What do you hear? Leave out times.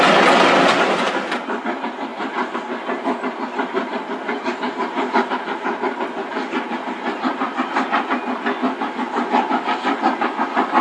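Steam train.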